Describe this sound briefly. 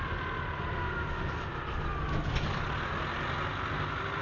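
Orion V transit bus's diesel engine running as the bus drives, with whines that rise and fall in pitch over a steady low rumble, heard on board.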